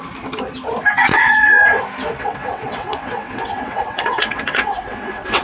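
A chicken calls once, loud and pitched, about a second in, lasting around a second. Sharp clicks and taps of small metal parts and tools being handled sound throughout, the loudest one during the call.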